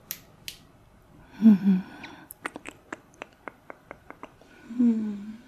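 Two short hummed vocal sounds from a close-up voice, the second rising a little in pitch. Between them comes a quick run of soft clicks, about four a second.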